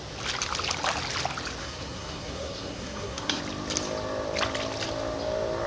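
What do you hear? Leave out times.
Light splashing and sloshing of shallow stream water as a man wades and works his hands in it to free a snagged fishing line.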